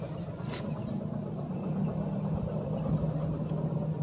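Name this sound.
vehicle engine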